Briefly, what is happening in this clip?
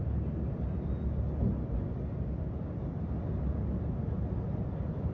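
Volvo B7R coach's rear-mounted six-cylinder diesel and tyre noise heard inside the cabin at highway cruising speed: a steady low rumble with no changes.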